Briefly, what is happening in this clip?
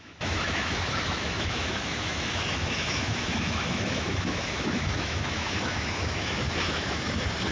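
Waterfall of the Bhagirathi river pouring through a narrow rock gorge into a churning pool.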